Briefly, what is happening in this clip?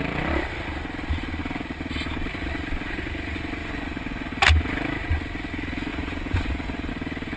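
Yamaha YZ426F dirt bike's four-stroke single-cylinder engine running at low revs over rough trail.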